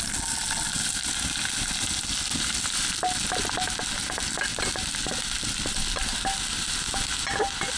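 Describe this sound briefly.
Chopped onions sizzling and frying in a cast-iron pot over a wood fire, with scattered clicks of stirring against the pot.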